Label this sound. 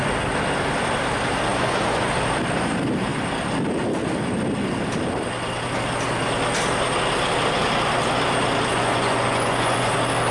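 truck engine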